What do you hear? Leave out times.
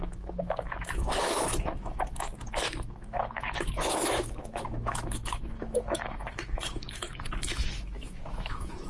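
Close-miked slurping and chewing of noodles.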